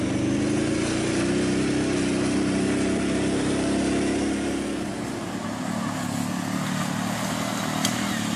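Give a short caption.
ATV engine running under load on a trail.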